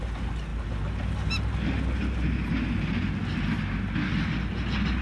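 Mahindra Scorpio's diesel engine running in a steady low rumble under a rough rushing noise that swells from about one and a half seconds in. One brief high chirp sounds just under one and a half seconds in.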